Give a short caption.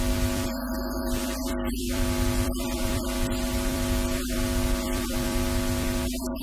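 Steady electrical hum: a constant drone made of several steady tones, with a faint hiss beneath.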